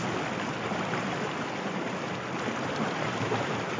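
Steady rush of a creek running over rocks, with a faint tick just after the start.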